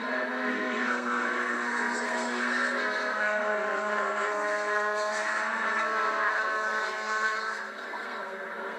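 Small-displacement production race cars' engines running hard through a corner, several engine notes rising and falling over one another, dipping briefly near the end. The sound is thin, with no bass, as played back through a television's speaker.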